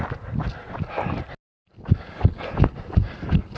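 A jogger's footfalls on a path in a steady running rhythm, about three steps a second, picked up by a handheld camera bouncing with each stride. The sound cuts out completely for a moment just under two seconds in.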